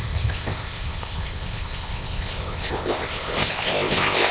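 Shallow muddy water splashing and sloshing as a man wades and gropes for fish by hand, growing louder in the last second or two.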